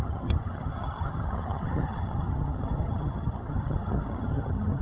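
Jet airliner's engines at take-off thrust: a steady low rumble as the aircraft climbs away.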